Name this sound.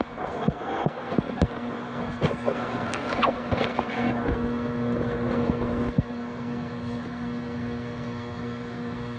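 microwave oven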